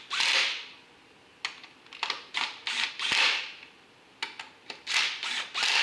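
Cordless electric impact driver hammering in several short bursts as it runs the ignition coil hold-down bolts down on a K24 engine, with short pauses between bolts.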